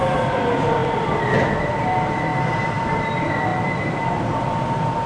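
66 series subway train slowing to a stop at a station, heard from inside the car: a low rumble of wheels on rail under a steady high whine. A higher squeal joins about a second in and fades out about three and a half seconds in.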